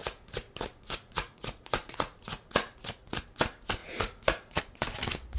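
A deck of tarot cards shuffled by hand, the cards snapping together in quick, regular strokes, about three or four a second.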